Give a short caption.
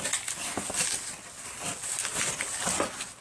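A cardboard gift box being handled and put down: scattered light clicks and taps.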